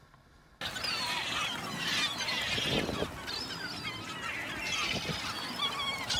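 A flock of gulls calling over one another, many overlapping short, high, wavering cries. The calling starts abruptly about half a second in.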